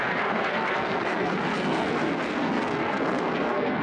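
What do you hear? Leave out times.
Loud, steady jet roar of a Panavia Tornado GR1's twin RB199 turbofans as the jet flies its display.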